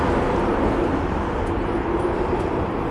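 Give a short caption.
Steady rush of wind over a bike-mounted action camera's microphone while riding at speed, mixed with motor traffic on the bridge roadway alongside.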